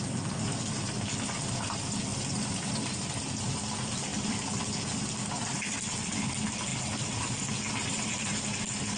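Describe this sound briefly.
Raw chicken pieces sizzling in hot oil with fried onions in a nonstick wok, a steady sizzle with a few light knocks as pieces go in.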